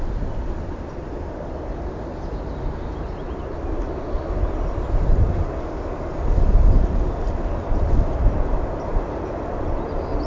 train crossing street & railway bridge, bullay/alf - Alf, train crossing bridge
mosel bridge, bullay/alf. this is a two level bridge: street level for car traffic, upper lever for railway traffic. recorded may 31, 2008 - project: "hasenbrot - a private sound diary"
Germany